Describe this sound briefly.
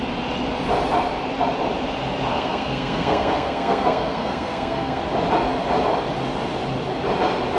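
TTC T1 subway train running along a station platform.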